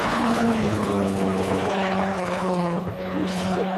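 Rally car engine running hard at high, nearly steady revs, the note dipping slightly about a second in and then holding level.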